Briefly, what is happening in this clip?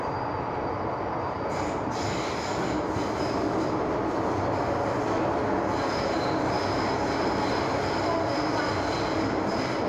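Metro-Cammell M-Train electric multiple unit running at speed through a tunnel, heard from inside the passenger car: a steady, loud rumble of wheels and running gear.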